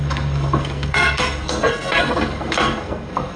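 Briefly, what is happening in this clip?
Clicks and knocks as a steel sheet is handled and clamped in a bench vise.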